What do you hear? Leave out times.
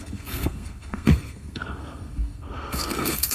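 A few faint clicks and knocks of things being handled.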